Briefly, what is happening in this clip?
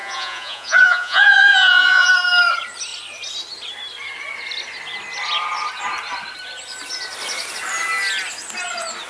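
Farmyard birds calling: chickens clucking with a rooster crowing, many calls overlapping.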